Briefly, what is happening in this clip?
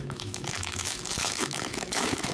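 Foil trading-card packs of 2021 Upper Deck Artifacts Golf being torn open and crinkled by hand, a crackling rustle that goes on and off with a few short pauses.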